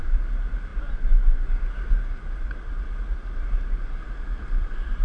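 Steady rush of river water pouring over a small rapid, with a deep, uneven rumble underneath.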